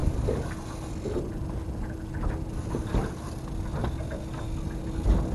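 Fishing reels clicking irregularly as they are cranked against bent rods while fish are fought in, over a constant low rumble and a faint steady hum.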